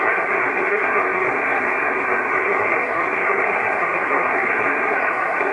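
Kenwood TS-680S transceiver receiving on the 50 MHz band with no station coming through: a steady hiss of band noise, cut off sharply in the upper treble, with a few faint steady tones in it.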